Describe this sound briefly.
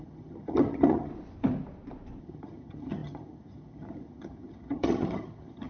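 Hollow plastic halves of a Masters of the Universe Origins Castle Grayskull playset knocking and clacking together as the castle is closed and its plastic clips are pressed shut. Irregular knocks.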